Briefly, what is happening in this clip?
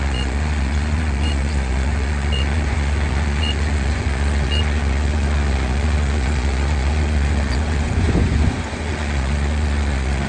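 Small crawler rice combine harvester running steadily as it cuts and threshes standing rice: a deep, even engine drone with the clatter of the machinery over it.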